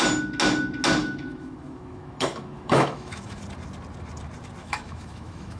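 A steel claw hammer strikes the side of a 1998 Ford Ranger's steel spindle in quick, ringing metallic blows, about three a second, to shock the tie rod end's taper loose. The hammering stops after about a second, and two more knocks follow about half a second apart.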